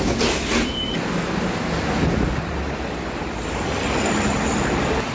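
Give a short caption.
Tram at a station platform.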